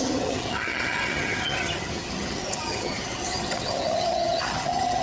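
A person breathing out hard in a short rush of air about a second in, part of an agnisar kriya breathing round. Near the end come two short steady calls from a bird.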